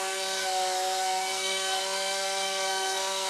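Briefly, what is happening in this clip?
Two-stroke chainsaw running hard under throttle while cutting.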